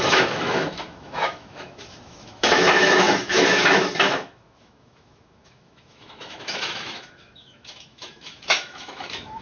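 Steel engine crane clattering and rattling as it is rolled on its castors across concrete and its boom brought down over an engine: rough rattling at the start, a loud stretch of clatter about two seconds in lasting some two seconds, then a lull, a smaller rattle and a single sharp clank near the end.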